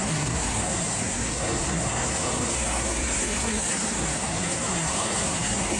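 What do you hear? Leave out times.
Steady wash of city street traffic, a continuous hiss of cars and engines with no distinct single event.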